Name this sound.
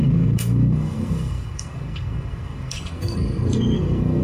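cutlery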